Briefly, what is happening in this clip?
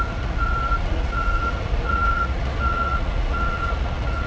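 Tractor-trailer's backup alarm beeping steadily in a regular on-off pattern while the rig reverses into the dock, over a low steady rumble.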